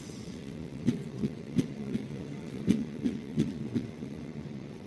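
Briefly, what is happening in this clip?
Indian Railways express passenger coaches rolling past while departing. Their wheels clickety-clack over the rail joints in quick groups of knocks, over a steady low rumble.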